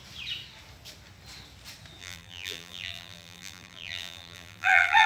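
A bird repeats short high chirps that slide downward, roughly one a second, then about five seconds in a rooster crows, a loud drawn-out call with a short break in it.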